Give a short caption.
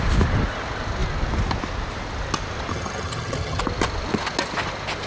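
Tennis rally.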